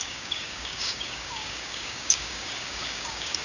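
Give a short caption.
Forest birds calling.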